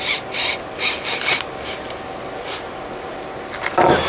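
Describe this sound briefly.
A gloved, trigger-operated gripper scraping and rubbing against a tabletop and a small cardboard box in short irregular strokes, with a few sharp clicks and knocks among them. A faint steady hum runs underneath.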